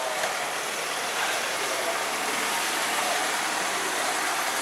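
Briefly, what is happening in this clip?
Street ambience heard on foot in a narrow cobbled street: passers-by talking and a vehicle nearby, with a few single knocks.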